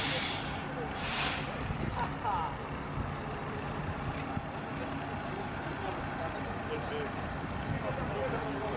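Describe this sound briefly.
Ikarus 280.02 articulated bus's six-cylinder diesel running steadily as the bus pulls slowly past and turns.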